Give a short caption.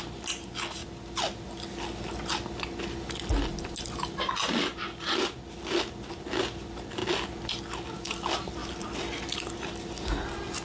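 Close-miked chewing of crunchy snack crackers.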